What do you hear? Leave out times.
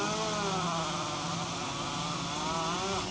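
An engine running steadily in the background.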